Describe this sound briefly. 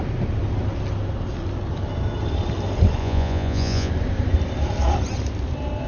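Power Hobby 10.2-chassis electric RC rock crawler creeping over rock: a low steady hum and faint whine from its motor and drivetrain.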